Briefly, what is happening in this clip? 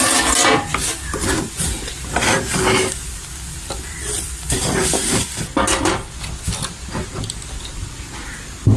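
A spoon stirring and scraping chopped manioc leaves in a clay pot, with irregular clatter of the pot and lid.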